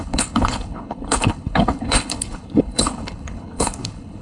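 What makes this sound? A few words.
hammer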